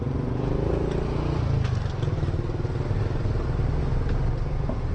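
Loud, steady low rumble of nearby road traffic, with a motor vehicle's engine note heard over it for the first second and a half or so.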